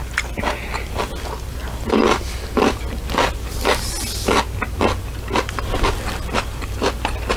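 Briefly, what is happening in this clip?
Close-up eating sounds: a steady run of crisp crunches and chewing from breaded fried asparagus and raw carrot.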